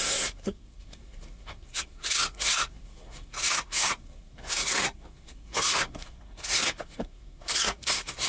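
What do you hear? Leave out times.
Cordless drill driving screws into pine, in bursts of motor whine: a few longer runs.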